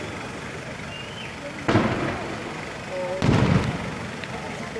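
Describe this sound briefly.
Aerial firework shells bursting in a pyrotechnic display.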